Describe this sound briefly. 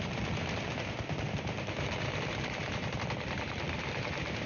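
Many machine guns firing at once along a firing line: a continuous, dense rattle of overlapping bursts with no pause.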